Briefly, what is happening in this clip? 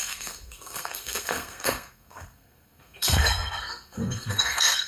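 Metal parts of a small RC car stand being handled on a tabletop: soft rustling.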